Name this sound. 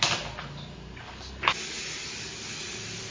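spray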